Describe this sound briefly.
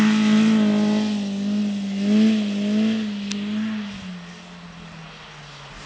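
Cars on a snowy ice track. First a car's engine runs under heavy hiss.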